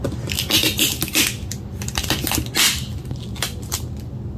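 Packaging being handled and crinkled: a quick run of sharp crackles and rustles, loudest about a second in and again near three seconds in.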